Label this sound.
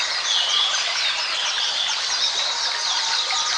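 birds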